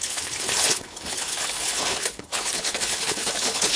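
Aluminium foil crinkling and crackling as roasted tomatillos and their juice are tipped out of it into a blender jar, with two brief pauses.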